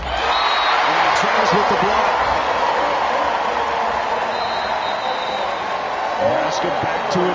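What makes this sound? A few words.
crowd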